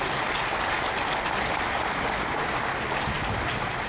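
Audience applauding steadily, many hands clapping.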